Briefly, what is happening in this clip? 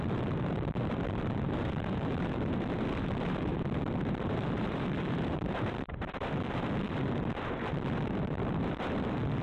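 Continuous heavy wind rush and rattle on an onboard camera's microphone as it moves fast down a rough dirt trail, with no engine note.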